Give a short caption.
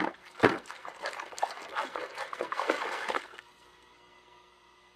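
A brush scrubbing a moped cylinder in soapy water in a plastic basin: several sharp splashing strokes.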